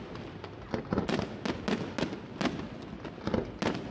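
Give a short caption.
Aerial fireworks shells bursting.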